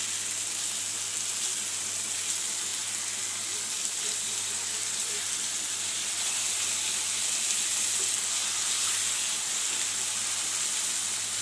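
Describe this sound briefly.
Boal fish steaks and onion-spice masala frying in hot oil in a nonstick pan, a steady bright sizzle while they are stirred and turned with a silicone spatula. A steady low hum runs underneath.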